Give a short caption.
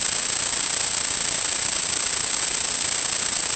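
Steady hiss of static with a thin, high-pitched whine running through it, from the audio channel of a 1.2 GHz analog FPV video link.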